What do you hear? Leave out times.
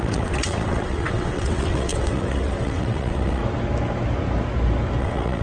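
Steady low mechanical hum, as from a motor running.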